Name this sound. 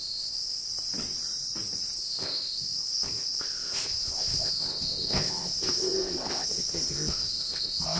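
insects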